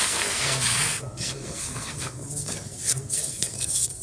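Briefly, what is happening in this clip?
Lumps of dry, soft dirt crumbled between the fingers: gritty crackling with powder and small grit sifting down onto the pile.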